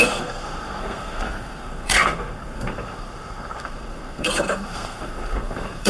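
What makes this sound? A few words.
spoon and pan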